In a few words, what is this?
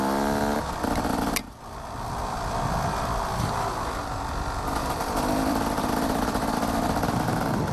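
motorcycle engine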